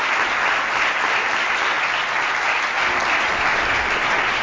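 Audience applause in a lecture hall: many hands clapping in a dense, steady patter.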